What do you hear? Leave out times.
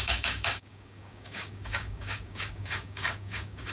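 Slime being worked by hand, giving off a run of small crackling clicks and pops.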